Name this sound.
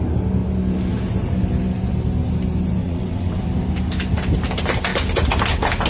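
boat engine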